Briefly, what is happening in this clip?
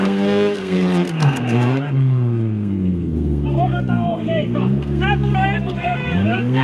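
Opel Astra rally car's engine revving hard on snow, pitch climbing and dropping through the corner. After a cut, the engine revs again with the wheels spinning as the car sits stuck in a snowbank, with people shouting over it.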